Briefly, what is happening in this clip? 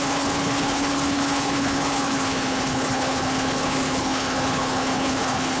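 Electric motor and propeller of a Parkzone F4U Corsair model plane heard from on board in flight: a loud, steady whine over the hiss of rushing air.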